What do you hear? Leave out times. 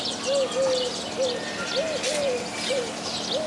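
Birds calling in a garden.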